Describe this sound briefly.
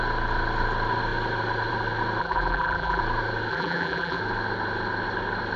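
Motorcycle engine running at a steady, even pitch while riding along the road, with a constant hum.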